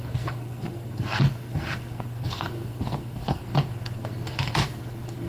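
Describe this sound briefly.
Laptop keyboard with a metal backing plate being handled by gloved hands and laid face down on the laptop's palmrest: scattered light clicks and scrapes.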